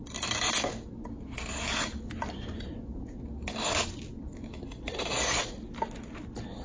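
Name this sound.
knife on ice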